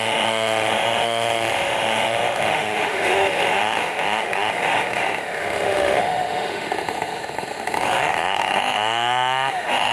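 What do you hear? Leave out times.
Stihl 070 two-stroke chainsaw cutting timber into planks.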